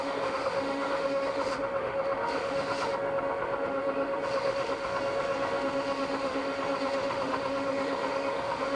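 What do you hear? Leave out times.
Bucket-chain gold dredge at work: a steady engine drone with a constant hum.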